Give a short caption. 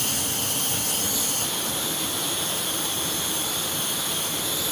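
Primus Gravity 3 gas canister stove burner running at full flame to heat water for tea.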